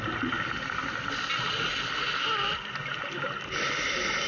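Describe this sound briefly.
Underwater scuba ambience from a diver's regulator: short hissing inhalations and rumbling bubbly exhalations over a steady watery hiss.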